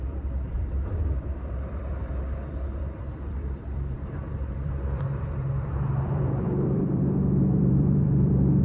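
Car engine and road noise heard from a moving car. A steady low hum and rumble is joined by a stronger engine hum about three and a half seconds in, growing louder through the last few seconds.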